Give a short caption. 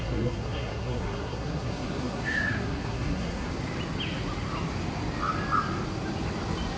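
Scattered short bird chirps and tweets over a steady low background hum.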